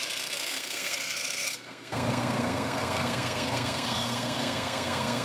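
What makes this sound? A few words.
bandsaw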